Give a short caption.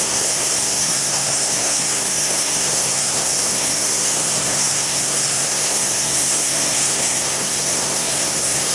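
Waterfall cascading over boulders into a pool: a steady rush of falling water.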